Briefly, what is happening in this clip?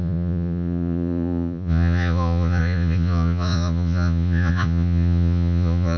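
Honda Civic engine with a loud aftermarket Cherry Bomb–type muffler, heard inside the cabin.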